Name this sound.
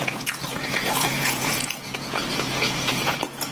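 chewing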